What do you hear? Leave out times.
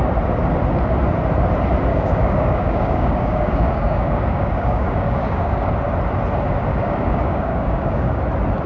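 Steady, loud traffic noise from an elevated highway, an even roar with no breaks.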